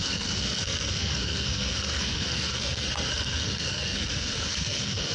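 Steady outdoor background noise, a low rumble under a high hiss, with one sharp click about three seconds in.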